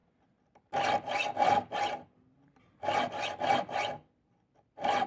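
A 4-inch double extra slim taper file rasping across the rip teeth of a dovetail saw as they are sharpened. It comes in three quick runs of about four push-and-drag strokes each, with a short pause between runs as the file moves to the next tooth.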